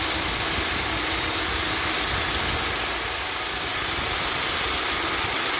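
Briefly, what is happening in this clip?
Wood-Mizer LT35 portable band sawmill running under power.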